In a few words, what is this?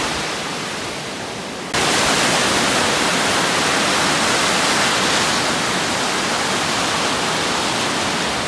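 ocean surf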